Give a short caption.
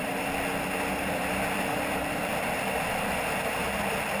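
Motorcycle engine running steadily while riding a dirt track, under a constant wash of wind and tyre noise; the engine note drifts up and down a little with the throttle.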